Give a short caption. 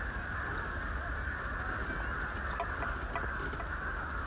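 Crows cawing over a steady outdoor background hiss, with a few sharp clicks scattered through.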